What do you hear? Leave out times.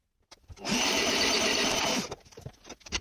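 Benchtop drill press running and drilling through a flat plate in three bursts.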